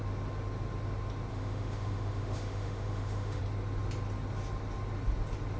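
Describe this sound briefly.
Scattered knocks and clatters of objects being handled and set down.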